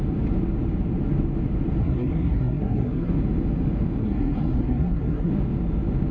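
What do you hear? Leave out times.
Steady jet airliner cabin noise heard from a window seat: a low, even rumble of the turbofan engines and the airflow over the fuselage during the descent to landing.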